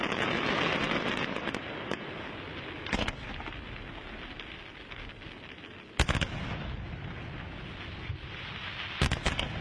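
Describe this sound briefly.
Fireworks display.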